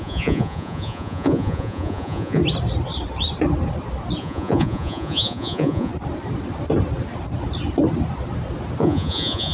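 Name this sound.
footsteps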